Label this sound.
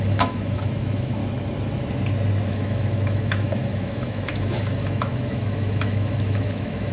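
frying food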